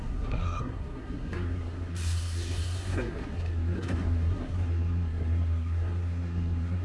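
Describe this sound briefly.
Heavy diesel engine of a Hyundai 290LC-9 crawler excavator running steadily as it loads demolition rubble into a dump truck.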